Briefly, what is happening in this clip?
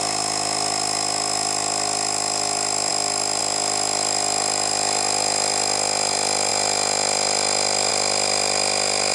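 Battery-powered portable tire inflator's 120 W motor and compressor running steadily, pumping up a tire as the pressure climbs. It grows slightly louder over the stretch.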